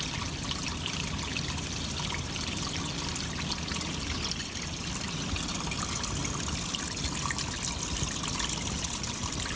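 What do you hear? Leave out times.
Small rocky forest brook babbling, a steady rush of flowing water.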